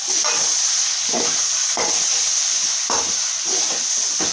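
A slotted metal spatula scraping and knocking against a metal kadai as cabbage and chana dal are stirred, about once a second, over a steady sizzle of the frying vegetables.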